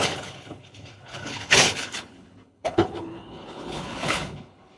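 Clattering, rushing noise of walking through the connection between two Amtrak Superliner cars, the end doors sliding open and shut. It comes in about four loud swells, with a sharp knock about three seconds in.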